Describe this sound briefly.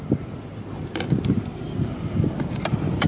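Steel digging bar with a chisel tip striking crumbly rock.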